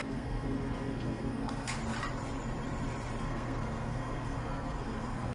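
A steady low mechanical hum over a wash of background noise, with a couple of brief clicks; it cuts off abruptly near the end.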